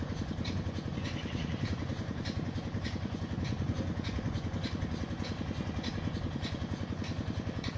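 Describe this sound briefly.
23 hp Peter (Petter-type) diesel engine running steadily under load, driving a tube-well water pump.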